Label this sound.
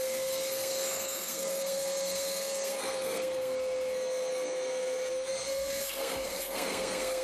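vacuum cleaner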